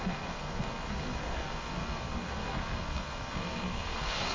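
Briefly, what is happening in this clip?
Wind buffeting the camcorder microphone.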